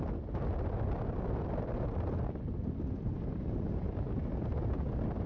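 Steady low rumble of a vehicle driving, with wind buffeting the microphone.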